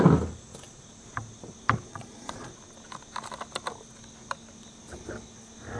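Small scattered clicks and ticks of hands handling a chainsaw and unscrewing its plastic fuel cap, after a brief rush of noise at the very start. Crickets chirp steadily in the background.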